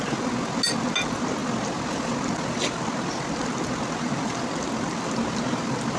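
Mukbang eating sounds: hands squishing and mixing rice with kadhi on plates, and chewing, over a steady background hiss. About half a second in, two sharp clicks with a short ring sound about a third of a second apart, as fingers tap against a plate.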